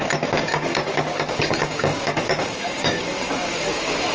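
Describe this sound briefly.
Stone pestle pounding in a black stone mortar, crushing dried red chili and onion.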